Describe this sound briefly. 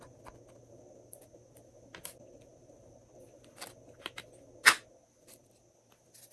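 Glossy slime being worked and mixed by hand: scattered sticky clicks and crackles, with a few sharp, louder pops.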